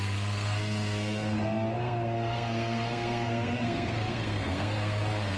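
A 125cc two-stroke chainsaw engine powering a longtail boat propeller runs loud and hard at steady high revs, its pitch wavering slightly up and down.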